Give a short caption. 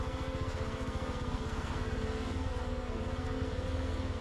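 Honda XR150L's single-cylinder four-stroke engine running at a low, steady speed, its firing pulses close and even.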